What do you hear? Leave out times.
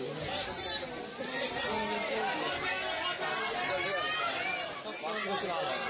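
People talking, voices going on throughout, with no other sound standing out.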